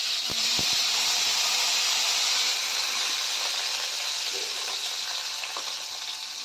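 Onion paste dropped into hot oil in a kadhai: loud sizzling frying that starts suddenly and slowly dies down, with a few knocks of the bowl against the pan about half a second in.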